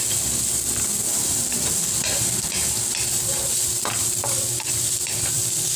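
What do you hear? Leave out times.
Sliced carrot, onion and garlic sizzling in a little cooking oil in a pan, with a steady high hiss. The vegetables are stirred, with scattered clicks of the utensil against the pan.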